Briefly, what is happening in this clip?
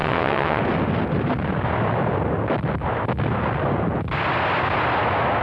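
Anti-aircraft guns firing in a barrage: a continuous din of many overlapping gun reports.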